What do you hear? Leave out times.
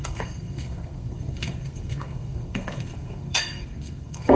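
A metal fork clicking and scraping against a plate as salad is picked up, in scattered sharp clinks.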